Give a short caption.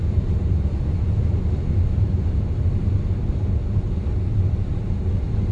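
Combine harvester running steadily while harvesting corn, heard from inside the cab: an even low drone of the engine and threshing machinery.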